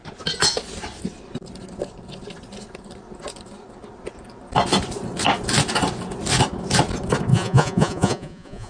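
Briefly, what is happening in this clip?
Dishes and a plate being handled on a kitchen counter.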